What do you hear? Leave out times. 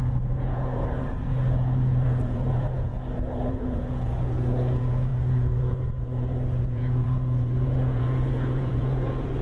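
CASA C-295M twin-turboprop transport flying past, its two Pratt & Whitney PW127G engines and propellers giving a steady low drone that swells and fades in a slow beat.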